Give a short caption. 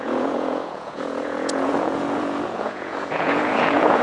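Onboard sound of a KTM 350 EXC-F dirt bike's single-cylinder four-stroke engine, revving up and easing off again and again with the throttle as the bike is ridden.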